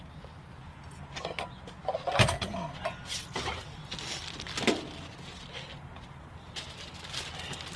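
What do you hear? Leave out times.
A grill cooking ground beef in cast-iron skillets: scattered sharp pops and clicks, about a dozen, over a low steady hum.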